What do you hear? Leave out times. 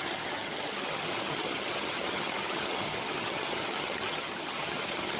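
Mountain stream rushing steadily over rocks. Three short, sharp clicks stand out above it.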